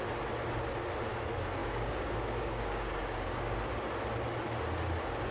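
Steady, loud rushing noise of a rolling-road dyno's large cooling fan blowing on a car, with a steady low hum from the car running on the dyno rollers beneath it.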